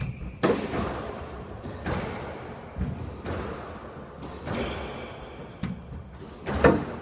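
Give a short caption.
Squash rally.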